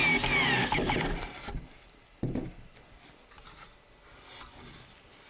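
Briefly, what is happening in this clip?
Cordless drill driving a screw into a wooden chair rail.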